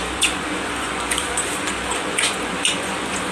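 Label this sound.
cutlery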